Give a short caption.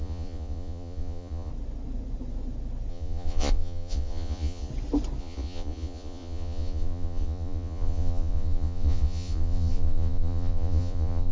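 Road and engine noise of a 2013 Chevrolet Equinox with the 2.4-litre four-cylinder being driven, heard from inside the cabin.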